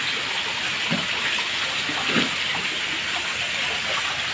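Water jetting from an inlet pipe into a concrete fish tank, a steady splashing and pouring.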